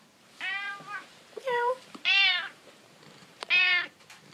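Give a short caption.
Long-haired black cat meowing close to the microphone: about six short meows at uneven spacing.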